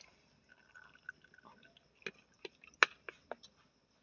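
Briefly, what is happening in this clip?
Dissolved custard mix being emptied from a plastic tub into a steel pot of milk: faint liquid pouring with scattered clicks and knocks of the tub and spoon against the pot.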